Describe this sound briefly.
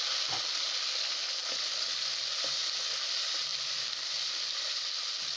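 Chopped tomatoes sizzling hard in hot oil and fried onions just after going into the pot. A wooden spoon stirs them, knocking faintly against the metal pot a few times.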